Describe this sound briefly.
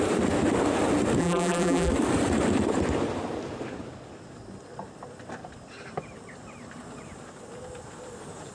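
Gauge 1 model train running past close by, its wheels rumbling and clicking over the track.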